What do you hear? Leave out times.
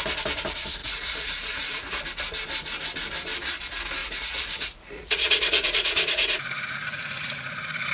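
Brush scrubbing the plastic drum of a toy cement mixer in a tub of water.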